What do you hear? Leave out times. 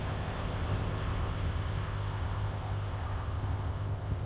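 Honda Super Cub C125's single-cylinder engine, heard from on board over wind and road noise. It runs steadily.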